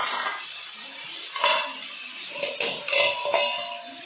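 Metal kitchenware against an iron kadhai of frying pumpkin: a scrape at the start, then three sharp clinks with a brief metallic ring.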